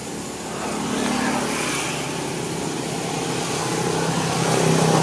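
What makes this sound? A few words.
engine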